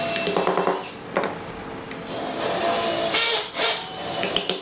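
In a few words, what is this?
wood block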